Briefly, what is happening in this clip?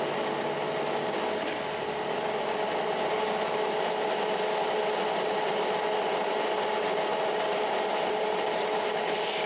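Inside a 2002 Blue Bird CS bus under way.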